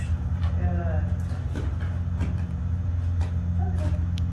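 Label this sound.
rumble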